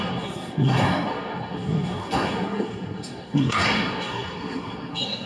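Squash rally: the ball cracking off racquets and the walls in several sharp hits a second or so apart, the loudest about two-thirds of the way in. Court shoes squeak on the hardwood floor, most clearly near the end.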